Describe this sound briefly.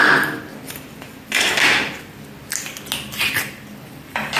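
A blue plastic candy-shaped slime container is opened and squeezed.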